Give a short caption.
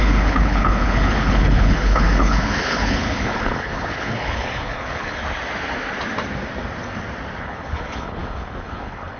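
Bombardier Flexity 2 tram passing close by.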